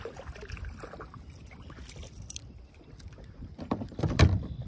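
Water splashing and sloshing around a kayak, with a few sharp clicks in the first couple of seconds and a louder, deeper thump about four seconds in.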